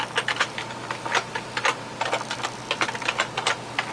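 Computer keyboard keys clicking in a quick, irregular run as a password is typed, about ten keystrokes.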